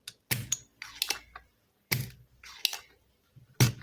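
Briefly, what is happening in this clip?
Spring-loaded desoldering pump (solder sucker) snapping over and over while solder is drawn off an IC's pins on an amplifier board.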